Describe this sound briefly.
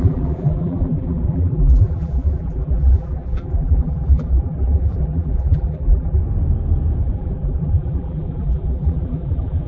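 Car on the highway heard from inside the cabin: a steady low rumble of road and engine noise.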